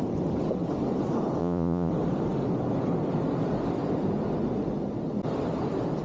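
Waves breaking and foamy surf washing up the sand close by, a steady rushing noise with no distinct tones.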